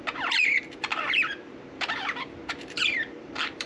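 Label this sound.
budgie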